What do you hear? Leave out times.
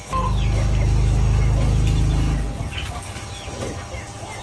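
Pigs, piglets among them, making short, scattered grunts.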